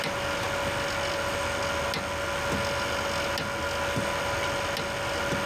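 Refrigeration vacuum pump running steadily with a constant hum, pulling a mini-split's refrigerant line down to deep vacuum, near 500 microns. Four sharp metallic clicks come about a second and a half apart as the ball valves on the line are turned by hand.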